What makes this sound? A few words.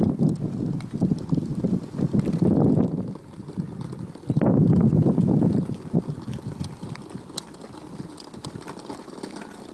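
bicycle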